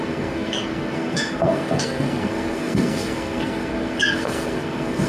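Dry-erase marker squeaking on a whiteboard while writing: a string of short, high squeaks and small taps, the loudest about four seconds in, over a faint steady hum.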